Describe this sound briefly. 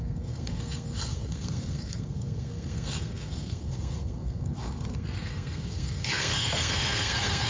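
A low steady hum.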